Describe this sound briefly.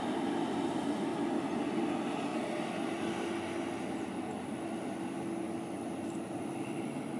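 Semi tractor-trailer's diesel engine running steadily as the truck drives across a dirt lot, heard from a distance, growing a little quieter as it moves away.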